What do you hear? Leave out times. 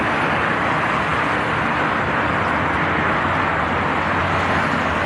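Steady outdoor road-traffic noise, an even roar with no single vehicle standing out.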